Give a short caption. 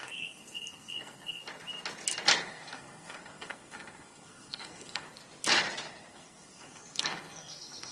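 Garden birdsong: repeated runs of quick, high trilled notes. A handful of sharp clicks and snaps break in, the puppy's teeth working a broccoli stalk through the wire mesh of a rabbit run.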